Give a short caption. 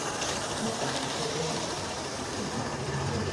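Model train running along the track and passing close by.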